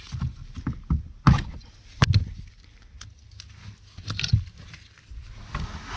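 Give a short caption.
Hand-tool and wiring handling: a wire stripper/cutter clicking and snipping on harness wires amid rustling.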